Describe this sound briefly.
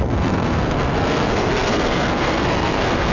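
Steady, loud rush of wind buffeting a moving camera's microphone while it slides down a ski slope, with the hiss of sliding over snow mixed in.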